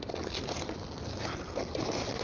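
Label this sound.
shrink-wrap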